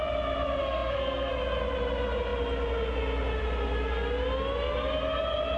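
Siren wailing, its pitch sliding slowly down for nearly four seconds and then climbing back up.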